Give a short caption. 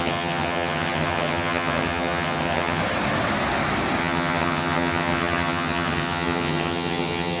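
A small waterfall pouring over a wide rock ledge into a river: a steady, unbroken rush of falling and churning water.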